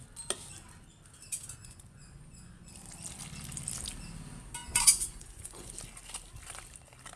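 Metal spoon stirring a thick, lumpy flour-and-curd batter in a bowl: soft wet stirring with scattered clicks and scrapes of the spoon against the bowl, loudest about four and a half seconds in.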